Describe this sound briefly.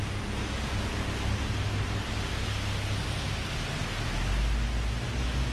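Heavy rain falling steadily, a dense, even hiss, with a low rumble that rises and falls underneath.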